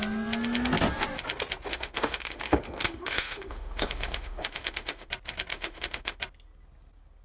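A fast, uneven run of sharp clicks like typewriter keys, which stops abruptly near the end, after a short pitched sound at the very start.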